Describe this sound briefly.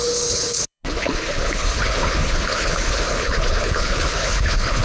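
River water rushing and gurgling over a shallow riffle around a drifting kayak, with uneven low rumbling underneath.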